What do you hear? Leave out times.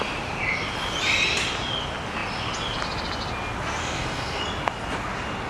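City park ambience.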